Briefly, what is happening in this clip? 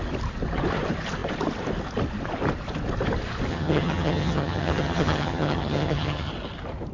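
Kayak paddle strokes splashing and dripping in the water, with wind buffeting the microphone.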